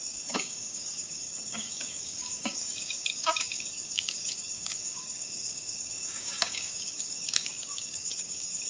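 Crickets chirring steadily in a high, continuous trill, with a few short clicks scattered through.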